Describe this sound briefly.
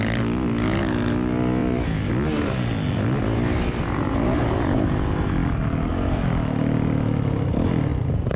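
A vehicle engine running hard and revving up and down the whole time, its pitch rising and falling with the throttle, over a steady rush of noise.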